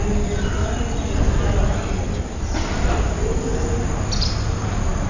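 Steady high-pitched buzz of an insect chorus, with a low rumble underneath.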